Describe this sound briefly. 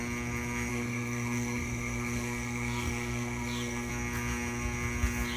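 Ceiling fan motor making a loud, steady electrical buzz, which the owner takes for an electrical fault in a fan on its last legs.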